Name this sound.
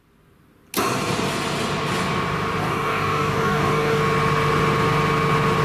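plate bending machine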